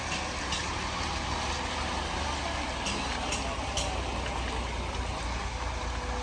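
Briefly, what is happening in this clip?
Truck engine idling steadily.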